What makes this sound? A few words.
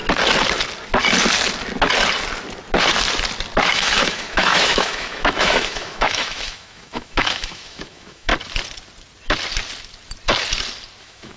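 ice chopping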